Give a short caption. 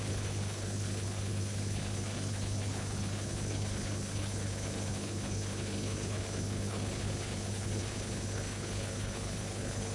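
Steady electrical hum with a faint hiss over it, unchanging throughout and with no other sound: the noise of the transfer of a silent film that has no soundtrack.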